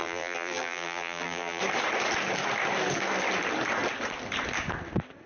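Audience applauding in a theatre hall. The clapping stops about five seconds in with a single loud thump.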